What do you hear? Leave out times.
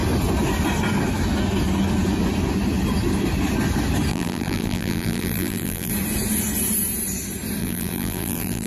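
Freight cars of a long manifest train rolling past, their steel wheels running on the rails in a steady rumble and clatter.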